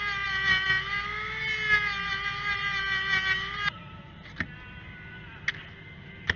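Handheld rotary tool with a small wheel working the steel blade of a pair of shears, running with a high whine whose pitch wavers slightly under load. It cuts off suddenly about three and a half seconds in, leaving faint tones and a few soft clicks.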